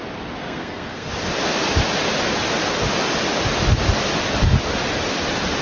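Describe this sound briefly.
Rough surf breaking on rocks far below, with gusty wind ahead of a typhoon buffeting the microphone.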